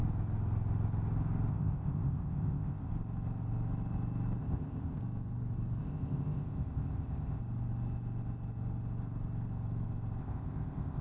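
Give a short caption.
Indian Chief Bobber's Thunderstroke 116 V-twin, still on its stock exhaust, running at a steady cruise on the highway.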